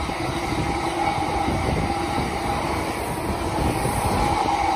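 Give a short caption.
Container wagons of a fast intermodal freight train passing close by: a loud rumble of wheels on rail, with repeated clattering knocks.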